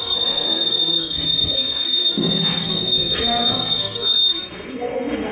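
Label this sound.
buzzer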